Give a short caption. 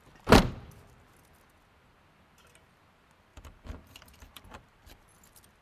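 Keys jangling and a run of knocks and clunks as a Slumber Queen truck camper's door is handled and someone climbs down its rear step.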